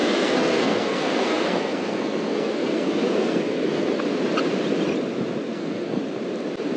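Ocean surf breaking and washing up the sand in a steady rush.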